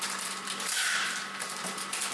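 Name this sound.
bag sealer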